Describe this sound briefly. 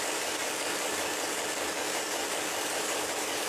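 A 2x72 belt grinder running steadily, with an A2 tool steel knife blade held flat against the moving abrasive belt and ground lengthwise along the platen.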